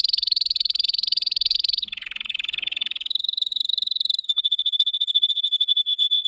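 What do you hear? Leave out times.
Domestic canary singing long rolling trills and fast chopped runs of high repeated notes.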